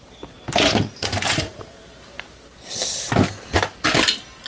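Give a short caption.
Close handling noises: several sharp rustles and knocks in a few short clusters.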